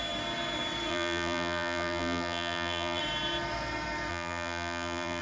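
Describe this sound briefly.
Tractors in a passing convoy.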